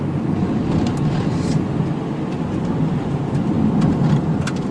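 Steady low rumble of a car's engine and tyres on the road, heard from inside the cabin while moving slowly in traffic, with a few faint ticks.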